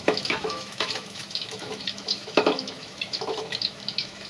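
Water spinach and flour fritters frying in hot oil in a wok, sizzling with irregular crackles and pops. A brief louder noise comes near the end.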